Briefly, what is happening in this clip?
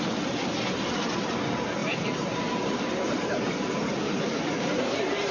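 Kuranda Scenic Railway train running, a steady loud rumble and rattle of carriage wheels on the rails heard from aboard a carriage.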